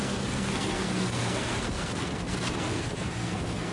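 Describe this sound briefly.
A fast boat's engines run at speed with a steady drone, under wind on the microphone and the rush of water against the hull through churning tidal whitewater.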